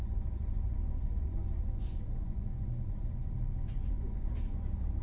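Engines of a high-speed passenger ferry running under way, a loud, steady low drone with a constant hum, heard from inside the passenger cabin. A couple of brief hisses cut through, about two and four seconds in.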